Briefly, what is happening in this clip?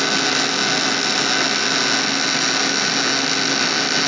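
MIG (GMAW) welding arc in short-circuit transfer on 14-gauge sheet, with C25 shielding gas and the machine set at 17.6 volts.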